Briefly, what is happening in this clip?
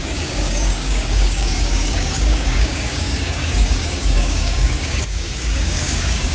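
A large roosting flock of pájaros prietos (dark blackbirds) chattering and squealing in a dense, unbroken chorus, with a low rumble underneath.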